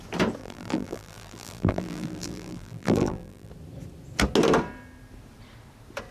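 Ram 1500 pickup's driver door latch clicking open, followed by a series of clunks and knocks as the hood release lever under the dash is pulled. The loudest is a double clunk about four and a half seconds in, the hood latch popping.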